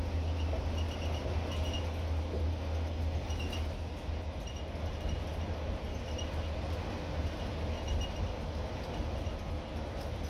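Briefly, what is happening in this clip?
Scania N230UD bus's engine and road noise heard from inside the passenger cabin while it travels at speed.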